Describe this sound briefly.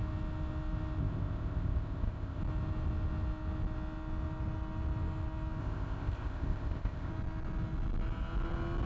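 Sport motorcycle engine running at a steady pitch at highway speed.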